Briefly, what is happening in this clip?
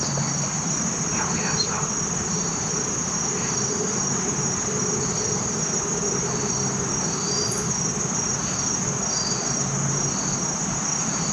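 Woodland insect chorus.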